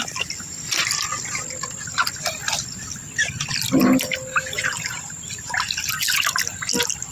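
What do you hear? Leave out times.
Water sloshing and dripping as a gill net and fish are handled in a wooden boat.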